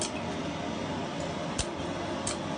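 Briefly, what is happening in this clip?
Hand tools working thin metal bangle rods: irregular sharp metallic taps and clinks.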